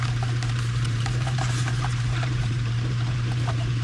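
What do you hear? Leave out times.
Light plastic clicks and scrapes, scattered and irregular, as the plastic housing parts of a fuel pump assembly are handled and fitted together. A steady low hum runs underneath.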